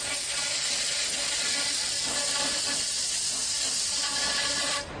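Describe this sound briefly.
Compressed air gun blowing a steady hiss through a resin pickup tube's mesh strainer, clearing out resin loosened by soaking in a solvent stripper.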